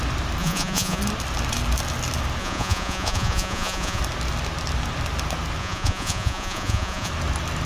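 Cooking oil crackling and popping as it heats in a small electric pot: an even sizzle with scattered sharp pops, over a steady low hum.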